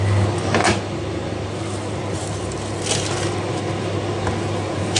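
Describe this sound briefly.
Autec sushi rice sheet machine running with a low hum while it presses out a sheet of rice.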